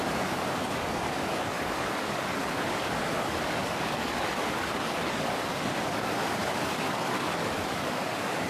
It was a fairly windy afternoon. This recording was made with Sony PCM-D100 handheld placed on a Rycote suspension. On top of a standard Sony windshield, I have placed Rycote BBG Windjammer.
województwo pomorskie, Polska, 8 July